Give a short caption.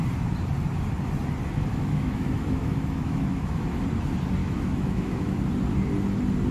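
Freight train of cement tank wagons rolling past, a steady low rumble of wheels on rails.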